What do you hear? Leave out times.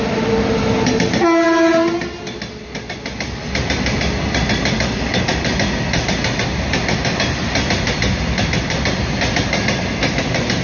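Freight train passing at speed. The locomotive horn sounds steadily and grows louder as it approaches.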